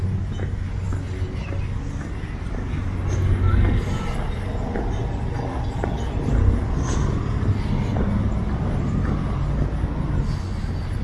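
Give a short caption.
Residential street ambience heard on foot: a steady low rumble of traffic.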